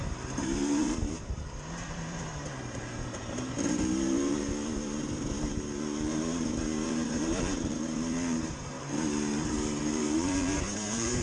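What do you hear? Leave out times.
Dirt bike engine revving up and down while being ridden, its pitch rising and falling again and again with the throttle.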